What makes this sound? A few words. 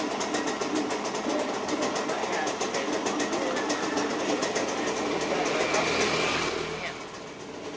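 engine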